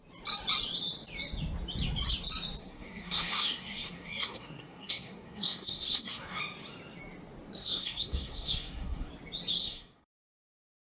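Coconut lorikeet calling: a rapid series of short, high-pitched calls in quick clusters, starting about half a second in and stopping a couple of seconds before the end.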